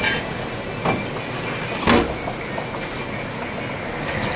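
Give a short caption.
Kitchen work at the counter.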